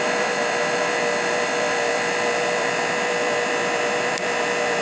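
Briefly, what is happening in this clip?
Silverson L4RT-A laboratory homogenizer mixer running in water.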